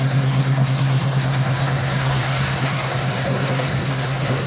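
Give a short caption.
Diesel locomotive engines running with a steady low hum.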